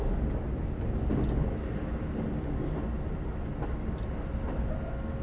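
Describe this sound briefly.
Keikyu 2100-series electric train running at speed, heard from inside the passenger car.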